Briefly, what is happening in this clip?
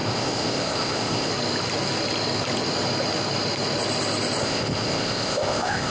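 Steady insect chorus, a constant high chirring.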